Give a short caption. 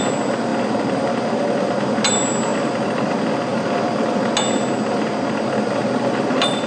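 A home-built rig turning a concrete pipe runs with a steady mechanical noise.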